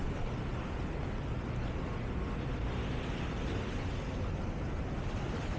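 Steady, fluttering low rumble of wind buffeting the microphone, over a wash of outdoor noise.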